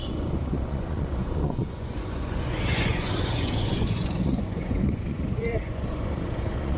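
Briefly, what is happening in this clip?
Steady wind noise buffeting the microphone while moving along a road, with road and vehicle noise underneath.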